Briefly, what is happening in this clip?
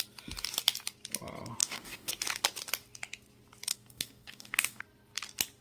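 Foil wrapper of a Pokémon card booster pack crinkling and tearing as it is worked open by hand.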